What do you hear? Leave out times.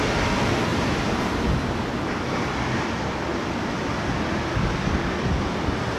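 Wind buffeting the microphone as a steady, uneven low rumble over a broad wash of sea noise.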